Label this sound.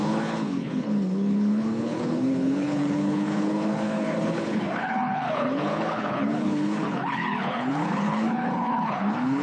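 car engine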